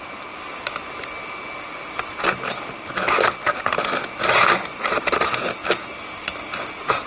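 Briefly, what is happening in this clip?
Hard 3D-printed plastic parts of a miniature table saw being handled and fitted together, with scattered clicks and taps.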